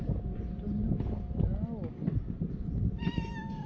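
A tabby-and-white cat meowing while being stroked: a short meow about two seconds in, then a longer, high, level meow near the end.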